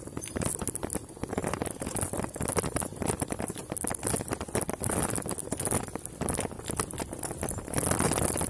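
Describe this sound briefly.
Mountain bike riding over a rough dirt trail: a continuous irregular clatter of jolts and rattles from the bike, with tyre noise on the dirt.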